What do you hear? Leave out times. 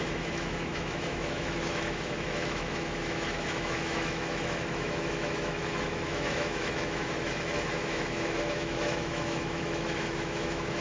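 Tractor engine running steadily under load while driving a flail mower through wet grass, heard from the driver's seat. It is a constant drone with a steady pitch and no revving.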